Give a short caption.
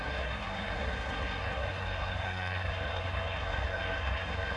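Ural Classic sidecar motorcycle's air-cooled flat-twin engine running steadily while the machine is ridden along a street.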